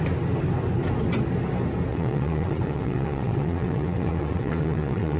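Steady low mechanical rumble, even throughout, with a few faint light clicks.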